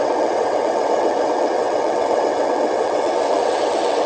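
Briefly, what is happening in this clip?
Radio-controlled 12-wheel dump truck running: a steady mechanical whir with a light rattle.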